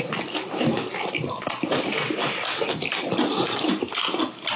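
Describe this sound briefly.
Close-up eating sounds: chewing and wet mouth smacking, with light clicks of chopsticks on stainless steel bowls.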